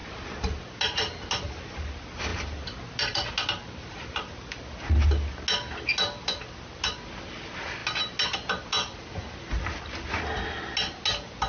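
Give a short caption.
Steel Allen key turning the brake-disc bolts on a pit bike wheel hub: scattered light metal clicks and ticks as the key is fitted and turned, bolt by bolt.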